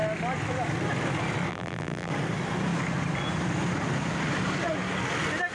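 A motorcycle engine running close by with a steady low hum, breaking off sharply near the end, amid street voices.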